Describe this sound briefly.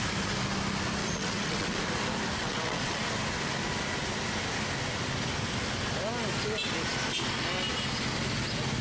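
Dense road traffic of cars and motorcycles heard from right among it: a steady mix of engine drone and road noise.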